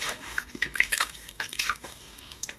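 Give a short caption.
Knife blade scraping the softened surface of a water-soaked block, in many short, irregular wet scratching strokes, with drips into water.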